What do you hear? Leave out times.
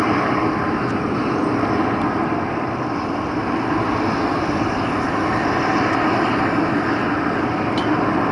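Jet aircraft engine noise at an airport: a loud, steady rush.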